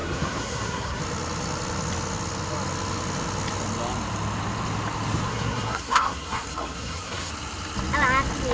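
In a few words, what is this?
engine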